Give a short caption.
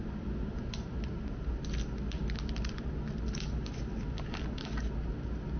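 Cellophane wrappers on individually wrapped cakes crinkling as they are picked out of a box and handled.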